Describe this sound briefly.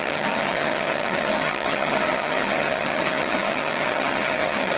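Steady hubbub of a dense crowd, many voices talking at once and blending into an even din.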